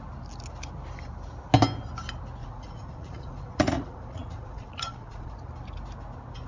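Small metal hardware clinking and knocking as flanging washers and a metal strut bracket are handled and fitted over anchors in a metal-skinned wall panel. Two sharp knocks come about one and a half and three and a half seconds in, with light clicks between.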